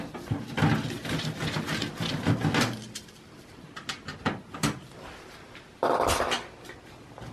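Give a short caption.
Small metal clicks, clinks and rattles from a screwdriver taking out motherboard screws, and from the screws, tool and board being handled against a steel desktop PC case. The noises come irregularly, with a couple of short lulls.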